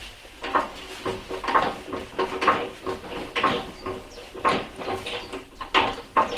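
Hydraulic trolley jack being pumped by its long handle to lift the car, a squeaky creak with each stroke, about two strokes a second.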